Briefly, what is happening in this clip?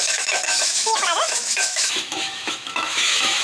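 A metal ladle scraping and clinking against a stainless steel kadai as onion and ginger-garlic paste is stirred, with the paste sizzling in hot oil.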